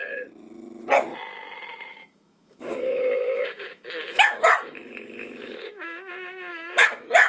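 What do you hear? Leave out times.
A small mixed-breed dog barking and growling at a farting toy, with repeated sharp barks between longer stretches of growling and whining.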